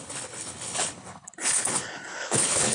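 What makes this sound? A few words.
handling noise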